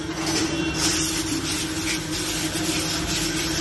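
Aerosol chain-cleaner spray hissing in a steady jet from about a second in, sprayed onto a greasy clutch pin to clean it. A steady low hum sits underneath.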